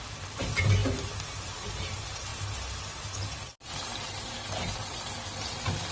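Ribeye steak sizzling in hot oil in a nonstick frying pan, a steady crackling hiss of searing meat that cuts out for an instant a little under four seconds in.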